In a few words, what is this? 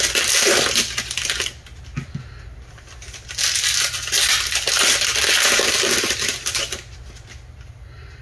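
card pack wrapper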